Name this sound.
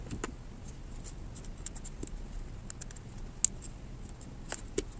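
small hardware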